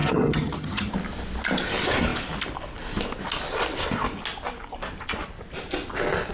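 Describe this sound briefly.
Close-up eating sounds of two people eating rice with duck curry by hand: wet chewing and lip smacking in quick, irregular clicks, with hands mixing rice on the plates.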